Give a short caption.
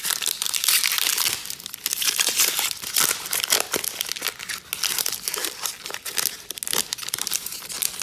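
A trading-card pack wrapper torn open and crinkled.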